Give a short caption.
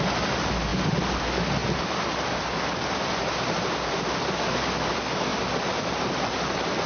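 A Jeep driving through a shallow river: a steady wash of water splashing and churning around the wheels.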